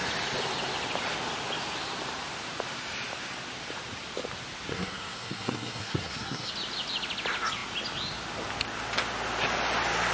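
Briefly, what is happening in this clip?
Road traffic: a car passing close by.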